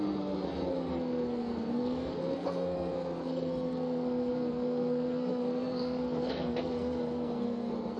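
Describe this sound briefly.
Optare Solo bus engine and driveline running, heard from inside the passenger saloon, with a steady whining tone.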